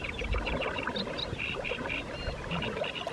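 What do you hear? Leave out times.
Water splashing and lapping with a swimmer's breaststroke strokes, with birds chirping in the background.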